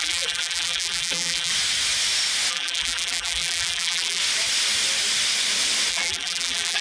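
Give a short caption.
Narrow-gauge steam locomotive letting off steam: a loud, steady hiss throughout.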